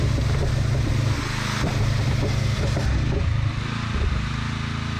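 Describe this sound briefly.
Gas-powered pressure washer running steadily, its small engine drone under the hiss of the water jet spraying down a muddy mini dirt bike, with scattered light knocks from the spray.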